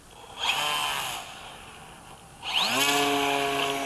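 Electric brushless motor and propeller of a Durafly Tundra RC floatplane: a short burst of throttle about half a second in, then a whine rising in pitch from near three seconds and holding steady at full throttle for the takeoff run across the water.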